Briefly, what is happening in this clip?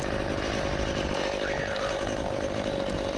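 Chainsaw running steadily for the whole stretch, its motor holding one even pitch.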